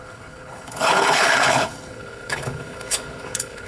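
Metal camp gear scraping across a workbench for under a second, followed by a few light clicks and taps.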